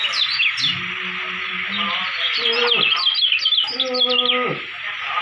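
Caged kecial kuning, a yellow white-eye, singing quick runs of high, falling chirps, densest about halfway through, over a steady insect hiss. A few deeper, drawn-out calls from another animal sound in the middle.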